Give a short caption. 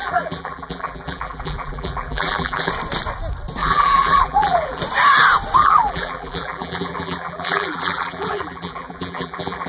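Seated group dancers in a Samoan siva keeping a fast, steady beat of claps and slaps, with short shouted calls that fall in pitch.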